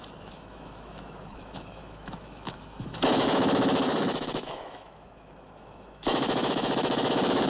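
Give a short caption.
Two long bursts of automatic gunfire.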